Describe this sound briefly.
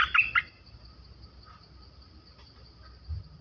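A bulbul calling in four short bursts of rapid, bubbly chattering notes, the last burst the longest.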